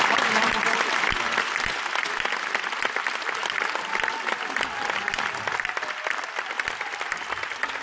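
Audience applauding in a theatre, the clapping thinning out into scattered single claps and fading away.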